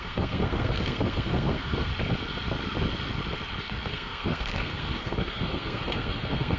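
Wind buffeting an action camera's microphone on a moving racing bicycle, over steady rumble from the road and tyres. There are a few sharp clicks along the way.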